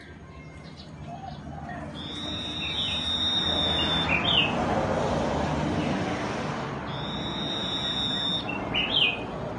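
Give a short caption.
Common iora singing from a cage: repeated high whistled phrases, several in a row, broken up by quick chirping notes.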